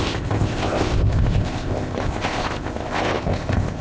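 A hand kneading and rubbing dry, crumbly fishing bait against a woven plastic sheet: an irregular gritty crackle and rustle with uneven small peaks.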